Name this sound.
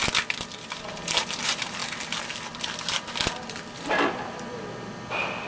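wrapper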